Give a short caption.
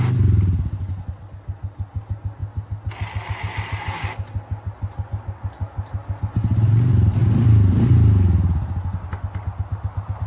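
A small engine running: it speeds up to a steady higher pitch and drops back to a pulsing idle several times.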